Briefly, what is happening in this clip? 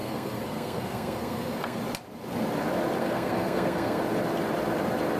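Warner & Swasey No. 4A turret lathe running, its headstock gearing giving a steady mechanical running noise.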